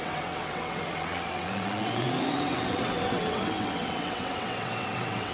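2008 Corvette Z06's 7.0-litre LS7 V8 running on a chassis dyno together with the whirring dyno rollers. The pitch rises about one and a half seconds in, eases down, and climbs again near the end, over a steady whine.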